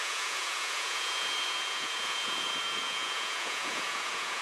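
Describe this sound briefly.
Fairchild J44 turbojet cranked on a start attempt.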